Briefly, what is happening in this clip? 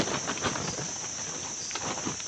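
Steady high-pitched drone of forest insects.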